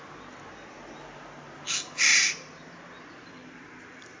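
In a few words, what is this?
jay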